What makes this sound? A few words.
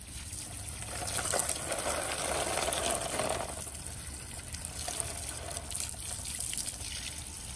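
pouring water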